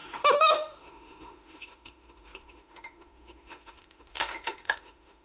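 Eating sounds: chewing, then the shell of a king crab leg cracked and pulled apart by hand, with a few sharp cracks about four seconds in and another near the end. A short vocal sound comes just after the start.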